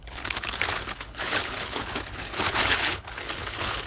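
Plastic mailer bag crinkling and rustling in irregular bursts as it is opened and a pair of jeans is pulled out of it, loudest around the middle.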